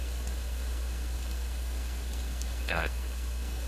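Steady low electrical hum with even hiss from the recording microphone, broken by two brief spoken words: one at the very start and one about three seconds in.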